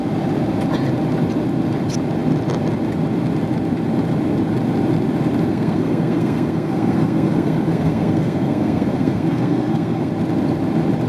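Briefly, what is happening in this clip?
Steady cabin noise of a Boeing 777-300ER in flight, heard inside the cabin: the GE90-115B engines and the airflow over the fuselage as an even low rushing drone with a faint steady hum.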